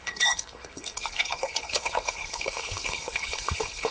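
Drink poured from a large plastic bottle into a glass: a gurgling, splashing trickle from about a second in. A short sharp click comes about half a second in.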